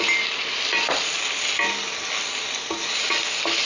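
Onions and ginger-garlic paste sizzling in hot oil in a kadhai while a wooden spatula stirs them. The spatula knocks and scrapes against the pan about eight times, each knock leaving a brief ring.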